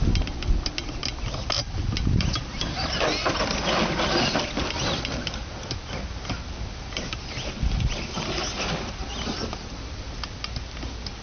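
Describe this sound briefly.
ECX Amp MT radio-controlled monster truck with a brushed 20-turn motor on a 3S battery, driven in bursts of throttle over dirt and grass, its tyres scratching and crackling with many small clicks.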